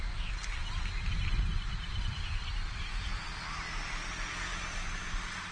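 Outdoor background: a steady low rumble with faint, high, short chirps of small birds in the first couple of seconds, and a thin steady high tone that drifts slightly upward.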